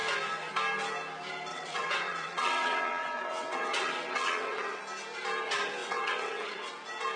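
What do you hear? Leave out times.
Church bells ringing continuously, many strokes overlapping.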